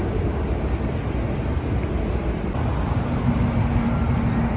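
Steady low rumble of a distant engine running, with a low hum joining about three seconds in.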